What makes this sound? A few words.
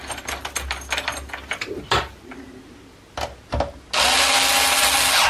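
electric screwdriver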